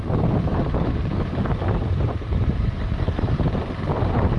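Motorcycle engine running at low speed while riding a dirt track, with the rumble of the tyres over the rough surface.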